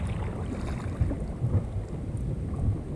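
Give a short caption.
Wind buffeting the microphone.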